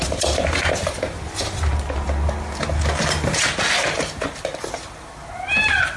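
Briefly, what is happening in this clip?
Bengal kittens mewing.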